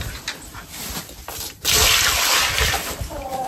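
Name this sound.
pouring water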